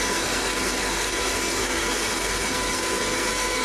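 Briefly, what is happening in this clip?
A hand wire brush scrubs the rusty steel blade of a trowel in a few quick strokes.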